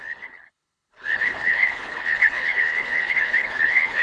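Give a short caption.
Steady chorus of rapid, pulsing animal calls at one high pitch, like a frog chorus.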